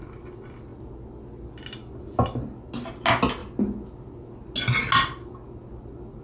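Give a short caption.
Dishes being handled: scattered clinks and knocks of a glass baking dish and tableware, in small clusters.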